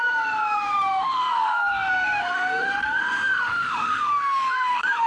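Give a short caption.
Several emergency vehicle sirens wailing at once, their slow rising and falling sweeps overlapping.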